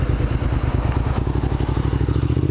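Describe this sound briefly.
2004 Suzuki SV650's V-twin engine running at low, steady revs as the motorcycle slows to pull off the road.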